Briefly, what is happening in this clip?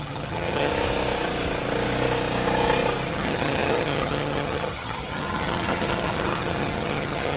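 Motor scooter engine running over a rough gravel track, its pitch rising and falling with the throttle, under steady tyre and wind noise.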